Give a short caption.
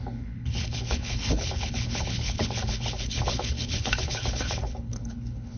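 Rapid scrubbing strokes on the old GE bench grinder's housing as its outside is cleaned.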